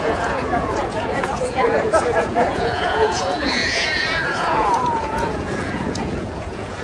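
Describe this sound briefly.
Background chatter of passers-by talking, with no single voice clear.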